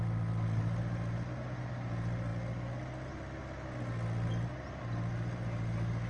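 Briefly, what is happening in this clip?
Kobelco SK03 crawler excavator's diesel engine running steadily while the machine digs.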